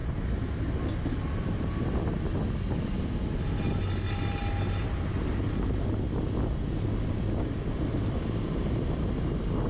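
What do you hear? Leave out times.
Heavy diesel truck engine running steadily through a truck winch recovery.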